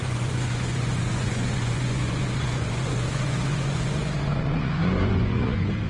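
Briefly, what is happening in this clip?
KTM Duke 390's single-cylinder engine running at low revs as the motorcycle wades slowly through flood water, under a steady hiss of water spray.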